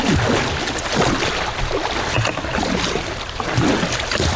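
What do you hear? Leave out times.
Kayak moving through a shallow, rocky river riffle: water rushing and gurgling over stones.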